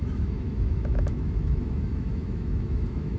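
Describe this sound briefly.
Cabin noise of an Airbus A320neo taxiing, heard from a seat over the wing: a steady low rumble of the engines at taxi power and the wheels on the pavement.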